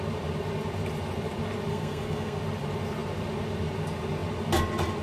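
Cold water pouring from a stainless-steel kettle and pot onto cabbage leaves in a plastic bowl, a steady pour, with one sharp metallic clink near the end.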